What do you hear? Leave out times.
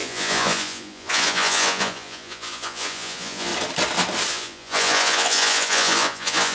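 Thin plastic bag crinkling as sugar biscuits are snapped by hand and dropped into it, with crisp cracking and rustling.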